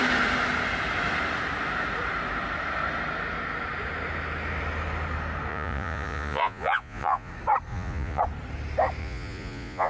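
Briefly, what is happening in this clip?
An electric locomotive-hauled passenger train passes on the tracks below.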